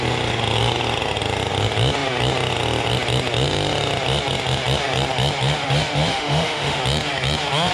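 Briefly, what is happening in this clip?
Gas chainsaw running, its engine speed wavering up and down.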